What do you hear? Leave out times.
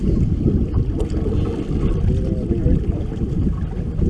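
Heavy wind noise on the microphone aboard a boat on choppy open water.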